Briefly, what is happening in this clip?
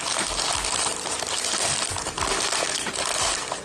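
Paper wrapper of a Burger King Whopper crinkling and rustling as it is unfolded and pulled back from around the burger, a continuous run of crackles and small snaps.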